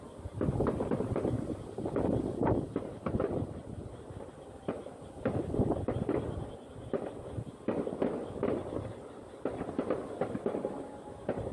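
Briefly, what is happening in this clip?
Fireworks display.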